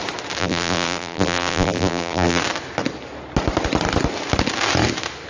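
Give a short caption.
Fireworks going off in a continuous barrage: many sharp pops and crackling bursts in quick succession as aerial effects are launched and explode.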